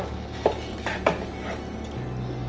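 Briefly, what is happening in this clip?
Carving knife and metal tongs clicking and knocking against a wooden cutting board while a roast leg of lamb is sliced.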